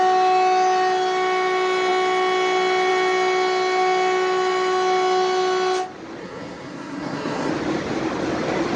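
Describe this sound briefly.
Steady running noise of a train rolling slowly with a steady hum.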